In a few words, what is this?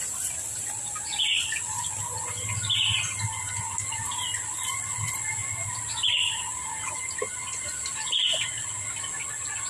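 bird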